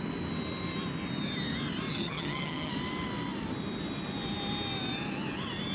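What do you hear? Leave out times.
ERA C159 mini RC helicopter in flight: a steady, high-pitched electric motor whine with a rushing rotor whir, its pitch dipping and rising slightly now and then as it is flown.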